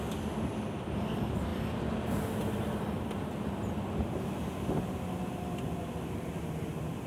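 Scania 164L 580's V8 diesel engine running steadily under way, heard from inside the cab with road noise. The engine note eases slightly lower in the second half.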